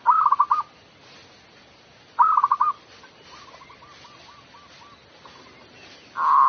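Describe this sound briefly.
Zebra dove (perkutut) decoy calls.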